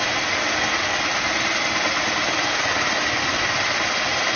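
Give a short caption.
Tramontina 10.8 V cordless drill/driver running steadily under heavy load as a 20 mm spade bit bores into a thick, rough timber beam, its motor giving a steady whine over the noise of the cutting.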